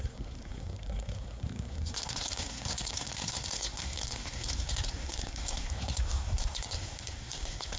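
Bicycle ride with a low rumble of wind on the microphone; about one and a half seconds in, a dense crackling of many quick clicks starts as the tyres leave the pavement and run over dry, patchy grass and sandy ground.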